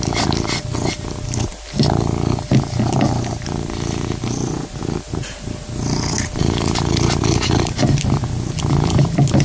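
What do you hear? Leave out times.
A Persian cat purring steadily, with quick clicks and smacks of it eating mixed through.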